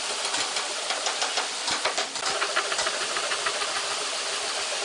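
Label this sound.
router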